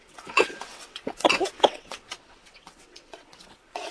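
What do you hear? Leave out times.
Utensils clinking and scraping against metal dishes.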